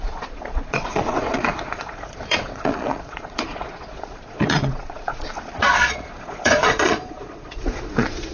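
Metal utensil clinking and knocking against a metal cooking pot as a boiling pot of vegetables and meat is stirred, in scattered irregular strokes, a few of them ringing briefly.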